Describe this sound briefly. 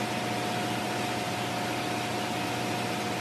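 Steady drone of running machinery in a ship's engine room, with a constant mid-pitched hum over even engine noise.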